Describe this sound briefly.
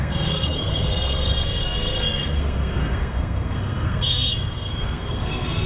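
Busy city street traffic: a steady rumble of passing engines.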